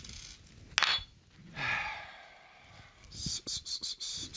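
A single sharp metallic clink about a second in as a tool is set down on the workbench, then rustling and scraping handling noise as the acoustic guitar is picked up and shifted on its cloth.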